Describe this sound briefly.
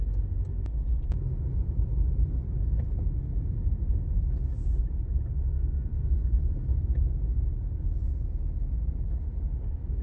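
Outdoor street ambience: a steady low rumble, with a few faint brief hisses and a click.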